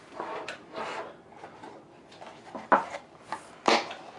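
Small cardboard blind boxes and foil packets being handled and opened on a table, rubbing and rustling, with two sharp knocks about three and four seconds in as something is set down on the tabletop.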